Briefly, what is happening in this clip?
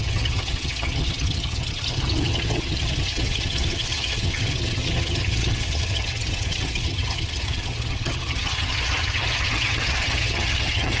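Egg-coated potato tikki deep-frying in a pan of hot oil: a steady sizzle of bubbling oil. Metal tongs click lightly against the patties and pan now and then.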